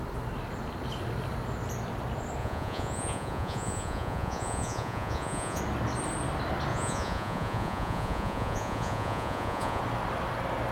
Kingston, ON, Canada - Ornithological Orchestra
The sounds of birds and other wildlife, high up amongst the trees in a residential neighbourhood. The occasional human presence interrupts, but for the most part, the listener is alone with the animals.
20 September 2020, 17:32